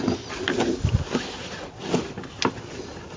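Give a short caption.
Irregular clicks, light knocks and rustling as a rubber serpentine belt is worked by gloved hands down past the hoses and hooked onto the crankshaft pulley of a V8 engine that is switched off.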